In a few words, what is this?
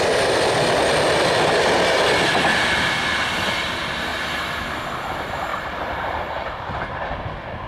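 train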